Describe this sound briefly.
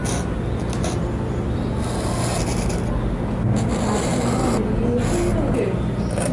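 White paint marker tip scraping across sandpaper-like skateboard grip tape, a dry rasp in several short strokes with pauses between.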